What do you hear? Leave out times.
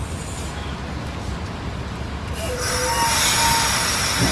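SEPTA Comet passenger coaches rolling slowly past with a steady low rumble.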